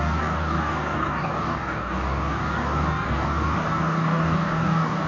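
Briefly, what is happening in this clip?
Heavy diesel engine of a wheel loader running steadily under load, its low drone shifting a little in pitch and level as the machine works.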